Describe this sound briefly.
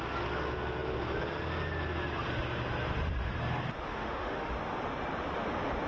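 Fire-service aerial ladder truck's diesel engine pulling away.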